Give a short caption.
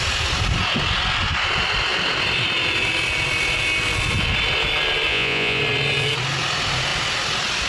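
Corded angle grinder with a flap disc grinding the star points off a steel lawn mower blade adapter, running continuously. Its motor whine wavers in pitch as the disc is pressed into the metal.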